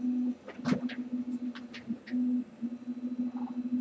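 A low steady hum that cuts out and comes back several times, with a few light clicks and knocks between about one and two seconds in, the loudest first, as a hand handles the power supplies on a plastic mounting plate.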